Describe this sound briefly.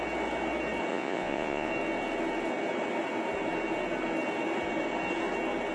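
Steady, loud jet aircraft noise: an unbroken roar with a thin, constant high whine on top.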